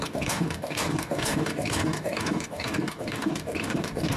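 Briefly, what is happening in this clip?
1937 Ronaldson Tippett Type S single-cylinder sideshaft crude oil engine running at a steady speed.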